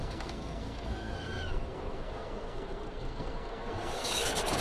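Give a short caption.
Semi truck's diesel engine idling, heard as a steady low rumble from inside the cab.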